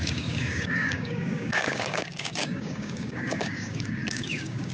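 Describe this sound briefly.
Crows cawing repeatedly in short calls.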